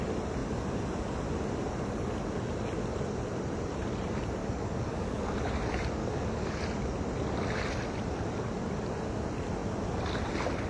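Steady rushing noise of wind on the microphone and river water, with a few short water splashes about halfway through and again near the end as a cast net is worked in the water.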